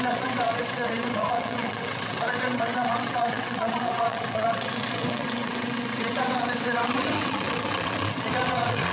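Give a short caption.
Crowd chatter on a busy street.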